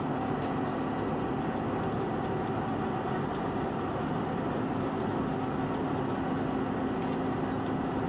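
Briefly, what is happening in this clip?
Steady cabin noise of a CRJ-700 jet in flight: its rear-mounted GE CF34 turbofan engines and the rushing air, heard from inside the cabin, with a steady low hum running through it.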